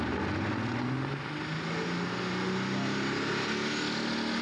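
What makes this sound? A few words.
tractor engine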